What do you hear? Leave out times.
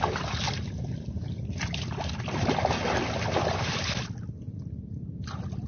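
Shallow seawater splashing and sloshing as hands scoop it up again and again to rinse mud off the legs, with a couple of brief lulls.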